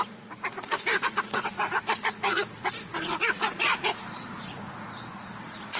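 A handheld chicken squawking in rapid, repeated calls for about four seconds, then falling quiet. Two sharp knocks come near the end.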